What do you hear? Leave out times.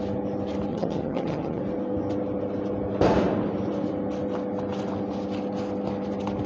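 Leather welding gloves being pulled on and worked over the hands: faint rustling and handling noise.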